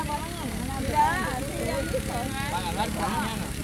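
Several people's voices in casual group conversation, over a steady low rumble.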